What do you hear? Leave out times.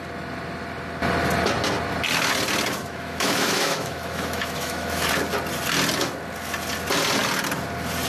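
Frontier WC1105 PTO wood chipper, driven by a John Deere 2038R compact tractor, running and chewing up hand-fed branches.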